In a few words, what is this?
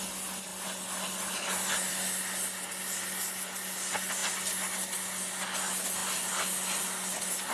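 pressure washer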